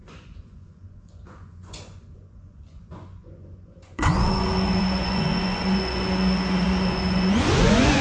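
A few faint knocks, then the GEPRC Cinelog 35 cinewhoop's brushless motors spin up suddenly about halfway through and idle with a steady high whine. Near the end the whine rises sharply in pitch as the throttle comes up for takeoff.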